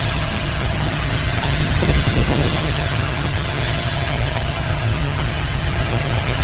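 Tractor engines running at a distance, a steady hum with a thin wavering tone, over a low wind rumble on the microphone. A few faint knocks come about one and a half seconds in.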